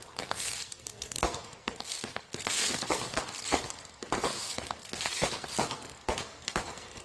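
Fireworks going off: an irregular run of sharp bangs from aerial shells bursting overhead, with crackling in between.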